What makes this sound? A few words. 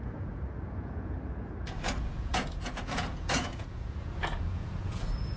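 background noise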